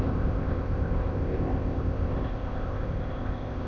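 An electric bike riding along a paved road: steady wind rush on the microphone and tyre noise, with a faint steady whine.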